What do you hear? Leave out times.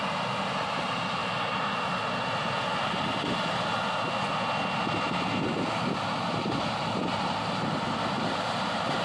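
Claas combine harvester running while harvesting maize: a steady drone of the engine and threshing machinery.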